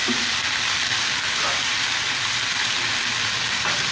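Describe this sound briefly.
Marinated chicken leg pieces frying in about a tablespoon of oil in a nonstick frying pan: a steady sizzling hiss.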